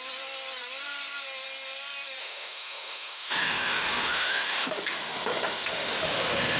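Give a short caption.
Woodworking power tools in a series of cuts.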